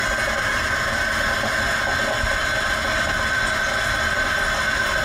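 Water running in a flushed toilet with a steady hiss, no sudden surge or gurgle.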